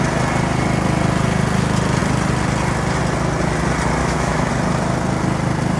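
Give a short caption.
Simplicity Coronet rear-engine riding mower running steadily.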